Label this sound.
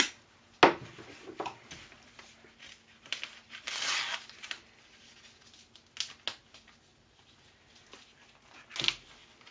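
plastic wrap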